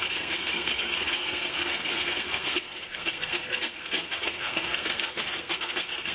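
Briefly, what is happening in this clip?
Drill press boring through thick steel plate with an inch-and-a-quarter twist drill whose tip looks worn: a fast chattering rattle with a high ringing tone as the bit cuts.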